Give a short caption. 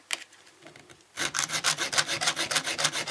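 Round needle file scraping back and forth across the steel cutter teeth of a mini chainsaw's chain, sharpening them. After a few light clicks, it runs in two long spells of rapid, even strokes with a short pause between.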